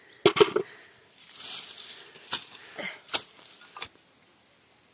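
A handful of sharp knocks and clicks, the loudest a close pair about half a second in, with a brief faint hiss in between; the sound stops about four seconds in.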